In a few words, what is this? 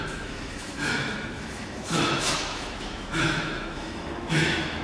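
breathing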